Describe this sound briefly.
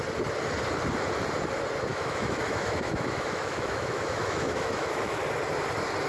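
Newly drilled water well blowing out a tall jet of water and air with a steady rushing roar, a sign that the borehole has struck water. A steady hum runs underneath.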